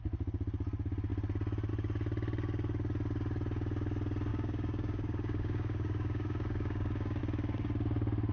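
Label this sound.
ATV engine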